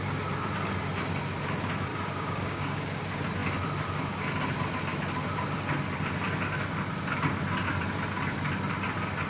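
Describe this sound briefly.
Steady drone of construction machinery running.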